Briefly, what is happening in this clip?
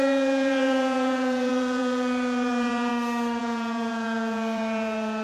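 Federal Signal 2001-130 electromechanical civil-defense siren winding down after its attack cycle: one long falling tone that slides steadily lower and fades as the rotor slows.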